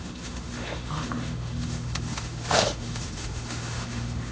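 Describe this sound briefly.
A boxer and a small black dog play-fighting.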